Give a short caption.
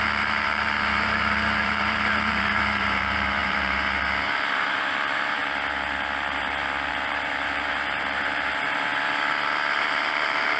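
Tandem paramotor engine and propeller running steadily in flight, its pitch drifting slightly up and down.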